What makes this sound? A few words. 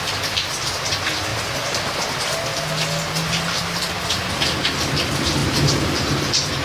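rain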